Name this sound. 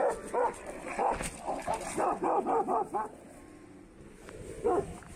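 dog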